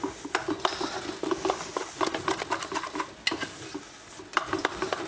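Wooden spoon stirring thick choux paste (panade) in a large stainless steel stockpot, knocking and scraping against the pot in irregular strokes a few times a second, as the paste is dried out on the stove.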